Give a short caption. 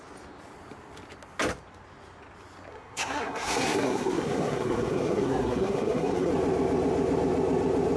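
A click.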